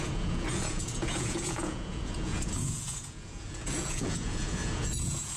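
Dishes and cutlery clinking and clattering in a plastic bus tub as they are sorted by hand, several clatters in a row over a steady low hum.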